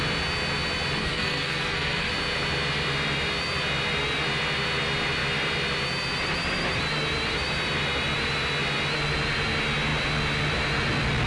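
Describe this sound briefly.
Drone motors and propellers heard from the onboard camera: a loud, steady whine of several tones that shift slightly in pitch now and then as the motors change speed.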